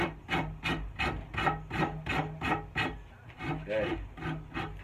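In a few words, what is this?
rasp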